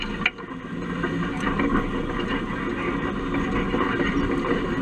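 Dodge Ramcharger driving over rough grassy ground, heard from a camera bolted under the chassis: a steady rumble of tyres and drivetrain, with two sharp knocks in the first half second.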